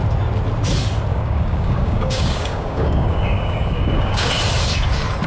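Heavy diesel fire apparatus running with a steady low rumble, with three short hisses of released air from its air system, the last one the longest and loudest.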